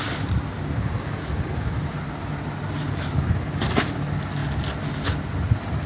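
Plastic wrapping crinkling and rustling as a folded saree is handled, in short irregular crackles, with a louder rustle right at the start. A low steady hum runs underneath.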